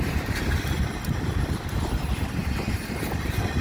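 Double-stack intermodal freight cars rolling past: a steady low rumble of steel wheels on rail, with a few sharp clicks and clanks from the wheels and couplings.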